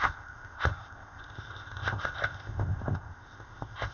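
Crunching and rustling of dry leaf litter under feet and a moving body, coming in irregular bunches of short crackles with soft thuds, near the start, about one and a half seconds in and toward the end.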